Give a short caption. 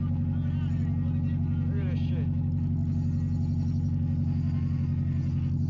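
A boat engine running close by.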